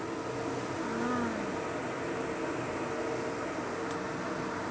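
Vegetables and noodles simmering in a wok of liquid over a gas burner: a steady hiss with a low, steady hum underneath.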